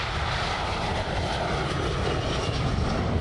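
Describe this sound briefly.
Boeing 737-300's CFM56-3 turbofans at take-off power.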